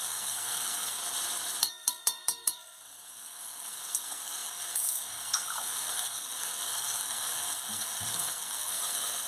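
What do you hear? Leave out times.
Chopped red onions sizzling steadily in hot oil in a steel kadai.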